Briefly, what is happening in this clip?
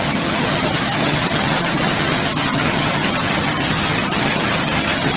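Hot thermal spring water pouring in a small waterfall over travertine rock, heard close up as a steady, unbroken rush.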